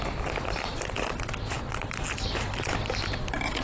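Irregular crinkling and crunching of dry fishing-bait ingredients and their packaging being handled and mixed by hand.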